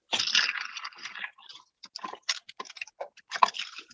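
Kitchen things being handled and moved about: a burst of rustling, then a run of sharp clicks and knocks, as of containers being shifted in a search for ingredients.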